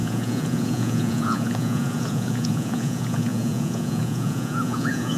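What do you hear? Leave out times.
Calm water lapping gently, a faint, steady low wash.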